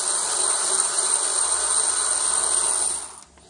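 Electric screwdriver running steadily with a thin high whine as it backs screws out of the enclosure's end panel. The motor stops a little after three seconds in, and a single click follows just before the end.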